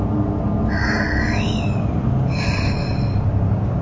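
A woman's soft breaths close to the microphone: a gasp-like breath about a second in, with a brief voiced rise and fall at its end, then a second breath about two and a half seconds in. Under them a steady low ambient drone.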